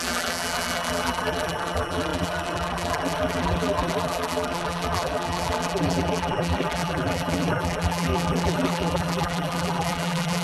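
Jeep Liberty's engine running hard in a burnout, its wheels spinning in snow. The engine holds a steady pitch, which drops to a lower steady note about halfway through.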